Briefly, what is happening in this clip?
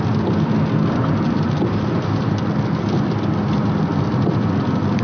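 Steady road noise heard from inside a moving car: tyres hissing on a wet road, with rain on the windshield and a few faint ticks.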